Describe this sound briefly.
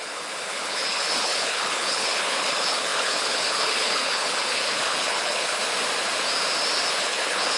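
River rapids rushing over rock ledges.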